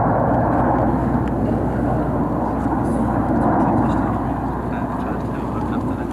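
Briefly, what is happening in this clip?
Military transport aircraft's engines running steadily, a loud even rush with high steady whining tones.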